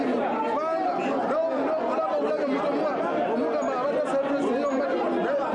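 Many people talking at once: loud, continuous crowd chatter in a large room, with overlapping voices and no one voice standing out.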